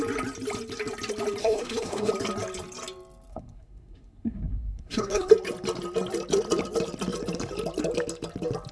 Sound effects > Objects / House appliances
pouring water from plastic bottle in metal container
Pouring down a lot of water from a plastic PET bottle into an old metal kettle. Recorded with Zoom H2.
metal, container, water, pouring, liquid